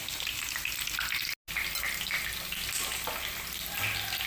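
Chicken pieces frying in hot oil in a frying pan: a steady sizzle scattered with small pops and crackles, broken by a momentary gap about one and a half seconds in.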